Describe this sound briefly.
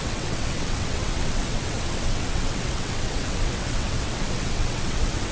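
Loud, steady hiss that covers the whole range evenly and never changes: the webcam's microphone noise or static, with no distinct event standing out.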